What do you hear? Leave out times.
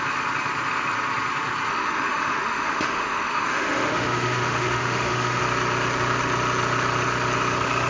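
Milling machine running steadily.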